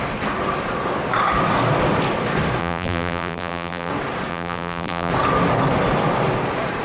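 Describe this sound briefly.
Bowling centre din during tournament play: many people chattering, with bowling balls rolling and pins crashing at intervals on the lanes.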